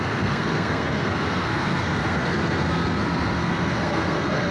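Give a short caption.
Steady street traffic noise.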